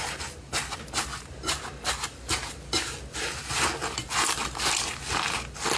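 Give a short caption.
Slime being pressed, squeezed and stretched by hand: a dense run of crackles, pops and squelches as air pockets burst.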